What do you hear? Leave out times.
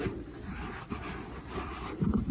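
Hands moving and brushing fabric baseball caps on a shelf: soft, scattered rustles and scrapes.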